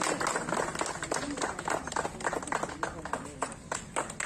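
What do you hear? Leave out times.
A small group of people clapping by hand: a quick, uneven patter of separate claps.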